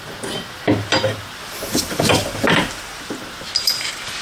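Metal suspension parts and tools knocking and clinking together as they are handled and fitted on a car's front suspension: a few sharp knocks about a second in and again a little after two seconds, then lighter clicks with a brief metallic ring near the end.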